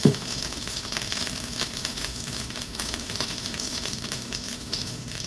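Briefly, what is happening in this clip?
Kimchi dumplings frying in oil in a frying pan, a steady crackling sizzle, with a few sharper clicks and a faint low hum underneath.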